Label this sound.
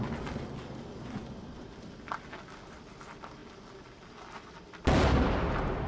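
fireworks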